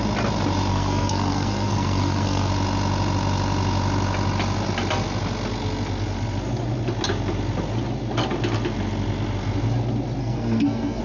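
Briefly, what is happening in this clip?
Diesel engine of a SANY compact crawler excavator running steadily under load while it digs, with scattered sharp knocks and clanks as the bucket works the soil.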